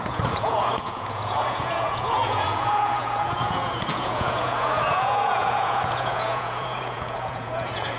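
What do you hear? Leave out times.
Volleyball game sounds: the ball smacked off players' hands and arms a number of times, with players calling out. A steady low hum runs underneath.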